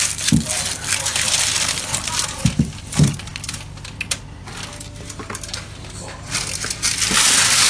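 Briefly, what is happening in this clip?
Aluminium foil crinkling as it is pulled out and handled: a long stretch of dense crackling.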